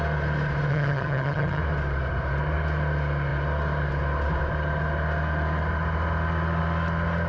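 A Formula Vee's air-cooled Volkswagen flat-four engine running hard under racing load, heard from the open cockpit with wind rush. The engine note holds fairly steady, dipping briefly about halfway through as the car takes a corner.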